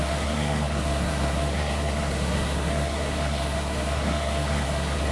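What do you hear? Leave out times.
Steady helicopter drone: a constant low hum with a high whine held on one pitch, over a hiss.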